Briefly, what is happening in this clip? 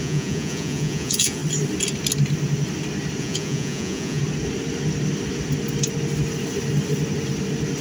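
Airliner cabin noise during taxi: a steady low rumble and hum.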